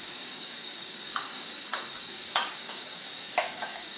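Steady hiss of a Bunsen burner running on a butane gas cartridge, with about five short sharp clicks and ticks, the loudest about two and a half seconds in.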